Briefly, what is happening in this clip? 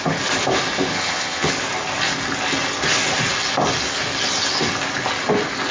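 Chopped tomato, onion and Scotch bonnet pepper sizzling in hot olive oil in a stainless steel sauté pan.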